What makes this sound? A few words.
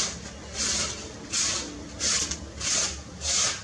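rasping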